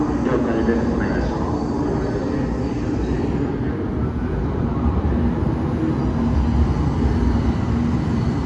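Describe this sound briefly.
A 700 series Rail Star Shinkansen pulling into the platform and slowing.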